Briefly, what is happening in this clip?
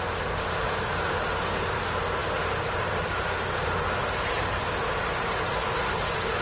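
Hay bale elevator running, its chain conveyor clattering steadily as bales are carried up into the mow.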